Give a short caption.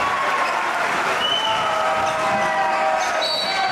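A basketball being dribbled and bouncing on a hardwood court in a large gym, under the constant chatter of a crowd of spectators.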